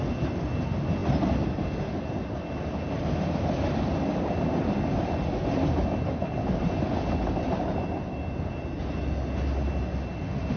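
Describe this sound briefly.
Freight train of autorack cars rolling past, a steady rumble of steel wheels on rail with clickety-clack over the rail joints and a couple of sharper clanks.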